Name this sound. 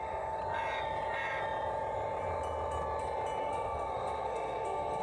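model train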